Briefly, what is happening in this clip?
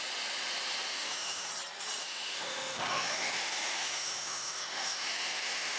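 Parkside PZKS 2000 B2 sliding mitre saw, its 2000 W motor driving a 24-tooth blade through a thick wooden beam, with a vacuum running on the saw's dust port. The sound is a continuous loud sawing, dipping briefly a few times.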